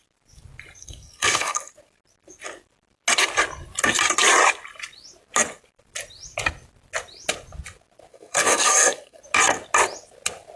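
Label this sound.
ladle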